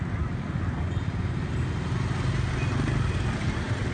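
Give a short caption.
Steady rumble of motorbike traffic heard from among the moving traffic, with indistinct voices of passers-by mixed in.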